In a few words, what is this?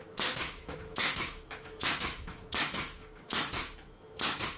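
air stapler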